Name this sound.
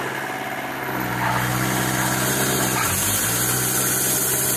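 sawmill engine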